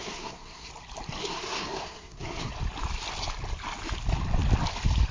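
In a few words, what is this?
water splashing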